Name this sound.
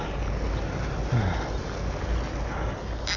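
fishing reel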